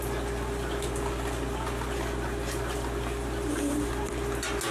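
Steady background hum with light handling noises of a metal speed square, pencil and wooden ruler on a workbench, including two sharp clicks a little past three and a half seconds in.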